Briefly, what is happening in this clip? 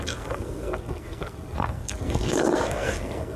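Close-up chewing and mouth sounds of a person eating rice and curry by hand.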